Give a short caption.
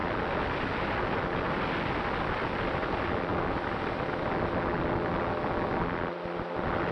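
Steady rushing wind noise on the onboard camera of a Cularis RC motor glider in flight.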